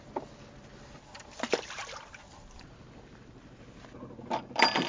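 A mooring line being handled on a sailboat's deck, freed from its cleat and coiled by hand. Scattered rope rustles and knocks, with a louder cluster near the end that includes a short metallic ring.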